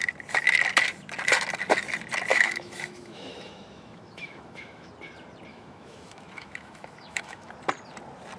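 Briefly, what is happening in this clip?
Small steel grease fittings rattling and clinking in a round metal assortment tin as fingers rummage through them.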